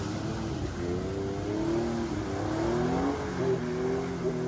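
A Jeep Wrangler's engine revving hard, rising and falling in pitch, as it ploughs into a deep mud hole with its tyres throwing mud and water.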